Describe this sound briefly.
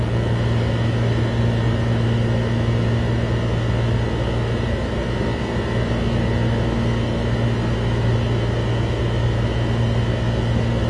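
Steady mechanical hum: a strong low drone with fainter, steady high-pitched tones above it, not changing in pitch or level.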